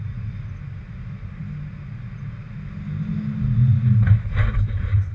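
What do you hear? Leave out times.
Wind buffeting a handheld camera's microphone during tandem paraglider flight: a steady low rumble with hiss.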